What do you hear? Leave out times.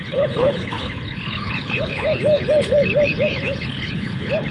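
A chorus of small wild animals calling: short high chirps repeating throughout.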